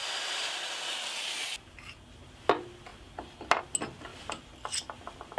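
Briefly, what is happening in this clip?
Drill press running as a small bit drills pin holes through an antler handle and a knife's steel tang.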